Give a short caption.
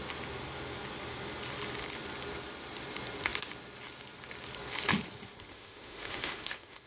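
Bubble wrap being torn open and pulled off a wrapped router: plastic crinkling and crackling.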